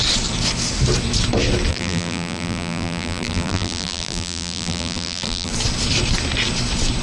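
Soft rustling and crinkling of a large sheet of stamped cross-stitch fabric being turned around and smoothed flat by hand, with a sharp crackle about one and a half seconds in.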